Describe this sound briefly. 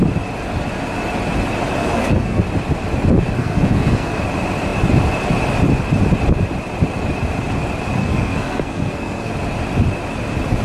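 Heavy-haulage truck engine running steadily under load with a low, even hum.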